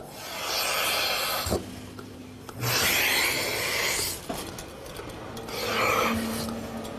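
Milking-machine teat cups hissing as the vacuum sucks in air while they are put on a cow's teats one by one. There are three hisses of about a second and a half each.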